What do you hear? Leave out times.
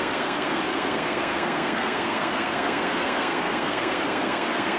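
Cohoes Falls on the Mohawk River at flood stage.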